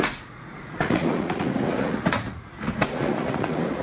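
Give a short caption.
Skateboard wheels rolling back and forth on a wooden mini ramp.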